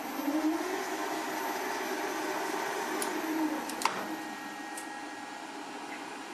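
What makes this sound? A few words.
lathe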